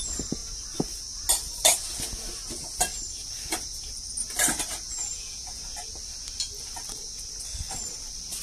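A steady high insect chorus, with irregular light knocks and clinks of kitchen work scattered over it.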